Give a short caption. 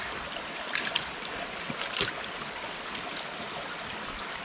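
Steady running water.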